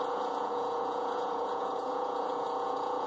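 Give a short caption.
Drill press running steadily with a hole saw cutting holes through a sheet-metal panel.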